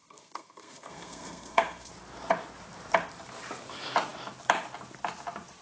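Screwdriver turning bolts down into a plastic top-box mounting plate: a string of sharp, irregular metallic clicks, about one every half second to second.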